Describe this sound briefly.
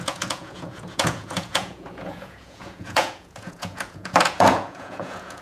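Glue joint between a cello's top and ribs cracking open as a thin butter knife is worked into the seam.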